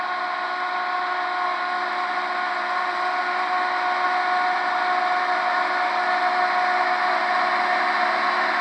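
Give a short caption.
Rail track maintenance machine running along the rails.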